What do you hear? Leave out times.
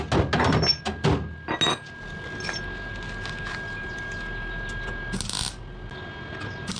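A run of sharp metal knocks and taps.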